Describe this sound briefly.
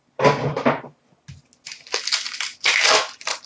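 Hands handling trading cards and a crinkly pack wrapper.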